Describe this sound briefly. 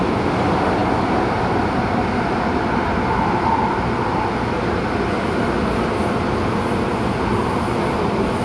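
MTR Tung Chung line A-train, an electric multiple unit, running steadily, heard from inside the carriage as a continuous rumble and rolling noise.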